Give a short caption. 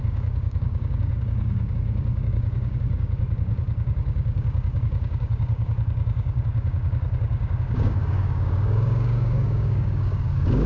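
Polaris Sportsman ATV engine running steadily under way, its pitch shifting slightly with the throttle, with a few sharp knocks along the way.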